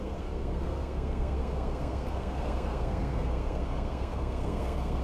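Steady wind buffeting on an action camera's microphone while riding a motorcycle in traffic, with engine and road noise underneath.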